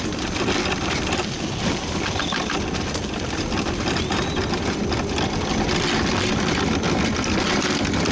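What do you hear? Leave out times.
Battery-powered mobility scooter driving along a rough chip-seal road: a steady hum of motor and tyres that swells and eases a little with speed, with scattered short rattles over the bumps.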